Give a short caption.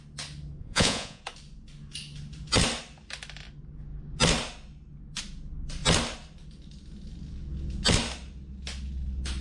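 Gas blowback airsoft 1911 pistol test-fired into a chronograph.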